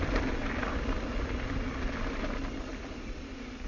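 Mountain bike rolling fast down a loose, rooty dirt trail: continuous rumble of tyres and wind, with scattered knocks as the wheels hit roots and a steady hum underneath that fades near the end.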